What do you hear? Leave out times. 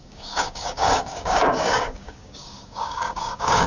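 A kitchen knife slicing a red bell pepper into strips on a wooden cutting board: crisp cuts through the pepper and knocks of the blade on the board, in four short runs of several strokes with pauses between.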